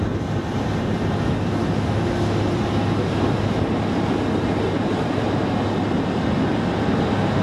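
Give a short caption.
Steady, loud mechanical roar of offshore platform machinery on the outer deck.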